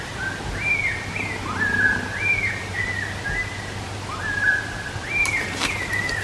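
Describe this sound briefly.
Bird-like chirping calls: short notes that rise and fall, repeating in quick clusters over a low steady hum.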